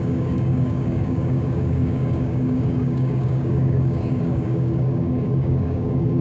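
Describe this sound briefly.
ATR 72-500 turboprop engines and propellers heard from inside the cabin during the runway roll: a loud, steady drone with a strong low hum and a faint thin whine above it.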